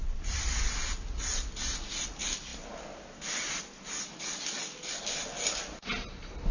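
Aerosol spray paint can hissing in a run of short, repeated sprays as paint is laid onto a wall.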